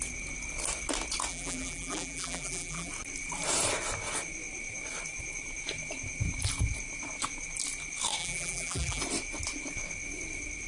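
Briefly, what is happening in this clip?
A person eating curry and rice by hand: chewing and wet mouth smacks, with scattered sharp clicks and soft squelches of fingers working the rice. A faint steady high tone runs underneath.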